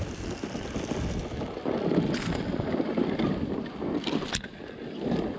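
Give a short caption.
Dirt bike engine running, heard as a ragged low rumble mixed with wind buffeting on the action camera's microphone.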